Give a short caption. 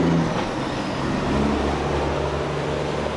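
Diesel semi-truck engines pulling away one after another, the engine note climbing as each truck accelerates.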